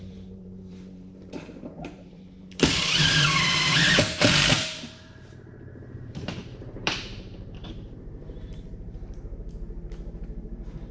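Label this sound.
cordless drill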